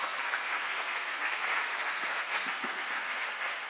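Audience applauding, a steady, even clapping.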